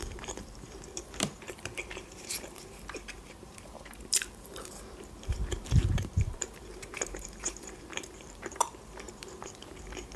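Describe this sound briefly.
Close-up chewing and biting of McDonald's potato wedges, with soft crunches and small wet mouth clicks.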